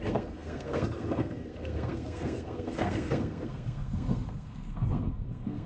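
Steady low rumble of a fishing boat underway at sea, engine and hull with wind and water noise, heard from inside the boat's cabin.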